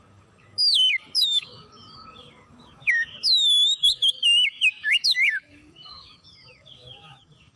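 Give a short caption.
Oriental magpie-robin singing.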